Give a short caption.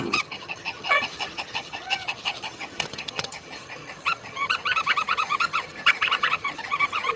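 Small dog chewing a squeaky toy, setting off quick runs of squeaks in several bursts.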